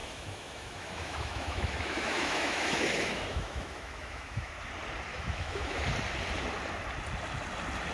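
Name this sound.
ocean waves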